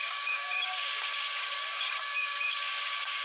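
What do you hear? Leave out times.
Scattered sharp clicks and crackles of wired LED string lights being pushed through a drilled cardboard board and hot-glued in place, over a steady high-pitched whine.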